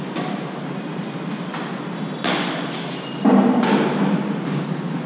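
Badminton rally: a string of sharp racket strikes on a shuttlecock, about six in five seconds, each ringing on in the hall. The loudest, with a heavier thud, comes about three and a half seconds in.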